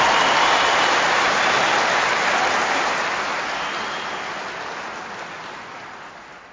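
Large crowd applauding and cheering, with a few high whistles, fading out to silence over the last few seconds.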